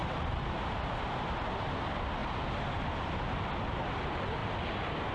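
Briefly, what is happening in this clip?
Steady, unbroken seaside roar of surf on the rocky shore mixed with wind, holding an even level throughout.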